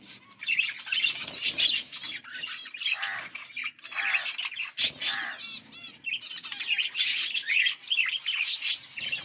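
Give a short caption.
A flock of budgerigars chirping and warbling in a constant busy chatter.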